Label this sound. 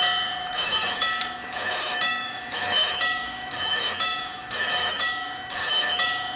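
crossing bell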